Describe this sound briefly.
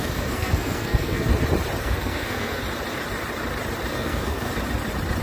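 Road traffic running at a level crossing, a rumbling engine noise mixed with wind buffeting the microphone. No crossing alarm is sounding.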